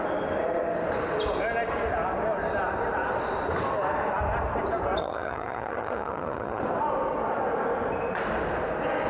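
Badminton play in a large hall: a steady background of many people talking, broken by a few sharp hits of rackets on shuttlecocks and short squeaks of shoes on the wooden court floor.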